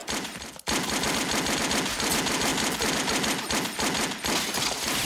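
Film soundtrack of a shootout: rapid, sustained automatic gunfire that starts suddenly about half a second in and runs almost without a break until near the end.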